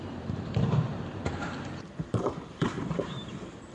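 Football being kicked during goalkeeper training: a series of sharp thuds, with the loudest strikes bunched in the second half.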